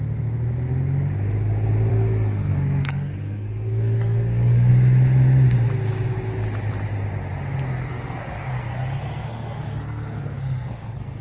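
A motor vehicle engine running continuously, its pitch and loudness rising and falling a little, loudest about halfway through.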